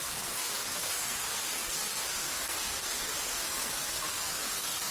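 Steady rain, an even, unchanging hiss of rainfall.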